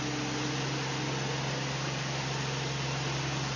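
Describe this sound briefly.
Compact remote-controlled demolition breaker running steadily, its engine and hydraulics working as the boom is swung and raised, with no hammering.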